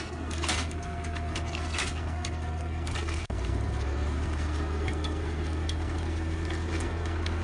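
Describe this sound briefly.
Tractor engine running steadily while pulling a disc hoe through vineyard soil.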